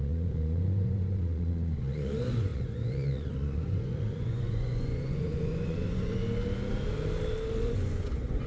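Yamaha FJ-09's inline-three engine pulling hard from the rider's seat, rising steadily in pitch through a gear, with an upshift about eight seconds in and the pitch climbing again after it.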